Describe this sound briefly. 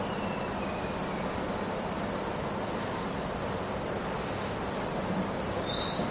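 A steady, high chorus of chirring insects over a low, even hum.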